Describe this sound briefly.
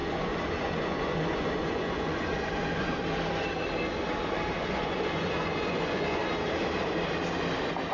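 Passenger coaches rushing past at speed.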